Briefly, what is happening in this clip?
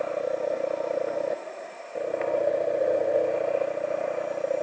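Muffled underwater sound picked up through a camera's waterproof housing: a steady dull rush, with scattered sharp clicks.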